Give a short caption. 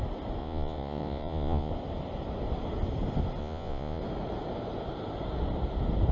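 Rough surf breaking and washing over a rock ledge, with strong wind buffeting the microphone.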